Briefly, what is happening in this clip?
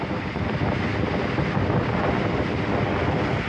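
Sea waves washing and breaking over a rocky shoreline in a steady rush, with wind buffeting the microphone.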